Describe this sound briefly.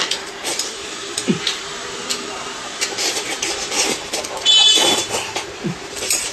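Close-up eating sounds: noodles and food from a self-heating hotpot slurped and chewed.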